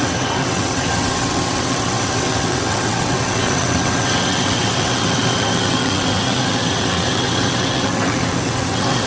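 1995 Miyano BNC-34A CNC turning center cutting a part under coolant spray: steady machine noise with a constant low hum. A higher whine joins about four seconds in and drops out around eight seconds.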